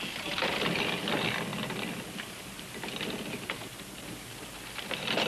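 A quiet, steady rushing noise like rain or water.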